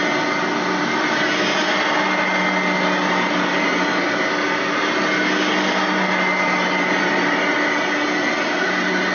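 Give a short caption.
Simplicity Freedom Sand Machine F3700 upright vacuum, with a 5.5 amp motor, running steadily while its stiff-bristled brush roll is pushed back and forth over carpet.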